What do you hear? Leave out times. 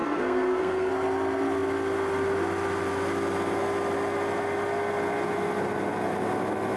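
Yamaha VMAX outboard motor accelerating the boat onto plane.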